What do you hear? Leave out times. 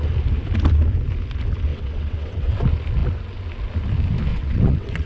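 Mountain bike ridden over a dirt singletrack: steady low wind rumble on the microphone with frequent rattles and clicks from the bike and its tyres on the trail.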